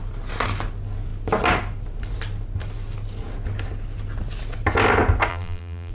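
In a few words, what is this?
handling noise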